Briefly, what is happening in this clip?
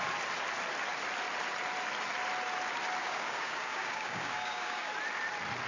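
Large theatre audience applauding steadily, with scattered cheers and whistles rising above the clapping.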